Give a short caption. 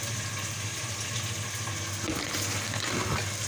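Chicken and whole spices frying in oil in a pot: a steady, even sizzle.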